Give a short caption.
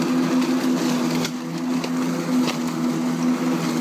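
Greenworks 25302 40V Twin Force cordless lawn mower running steadily with its two blades spinning, a pitched electric hum, while chopping and sucking dry fallen leaves into its bagger with a busy crackle of ticks and snaps.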